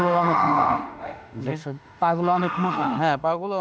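Cattle mooing: one long, loud moo through the first second, with more calling a little after two seconds in.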